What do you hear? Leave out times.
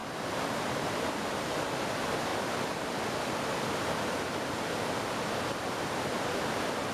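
Rushing water: a river flowing steadily.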